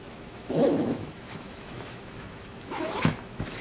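Hidden zipper on a satin pillowcase being worked, along with handling of the satin fabric, heard as two short, soft bursts.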